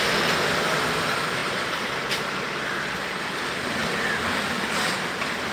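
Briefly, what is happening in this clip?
Road traffic on a busy town street: a steady wash of vehicle engines and tyres.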